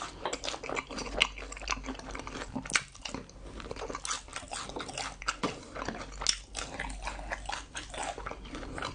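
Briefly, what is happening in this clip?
Close-miked chewing of chewy spicy rice cakes and thick glass noodles, with many wet mouth clicks and smacks in an uneven stream.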